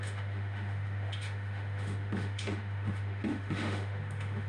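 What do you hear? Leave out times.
Close-up eating sounds: fingers picking duck meat off the bones and chewing, soft wet squishes and smacks with a few sharper clicks.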